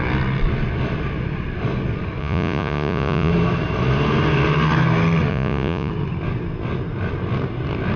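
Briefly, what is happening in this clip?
Race ATVs with single-cylinder four-stroke engines revving hard and passing close by one after another.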